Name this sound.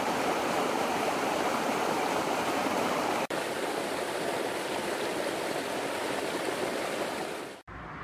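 stream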